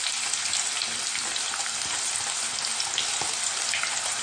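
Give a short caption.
Raw banana slices frying in hot oil in a steel kadhai: a steady sizzle full of small crackles.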